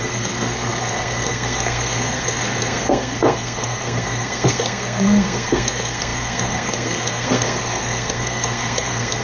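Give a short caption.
KitchenAid tilt-head stand mixer running steadily, its beater turning thick chocolate cake batter in a glass bowl. A few sharp clicks sound over the motor hum.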